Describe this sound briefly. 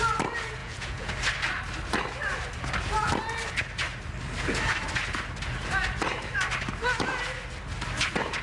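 A long tennis rally: racket strings striking the ball again and again at irregular intervals, with short voiced grunts on some shots.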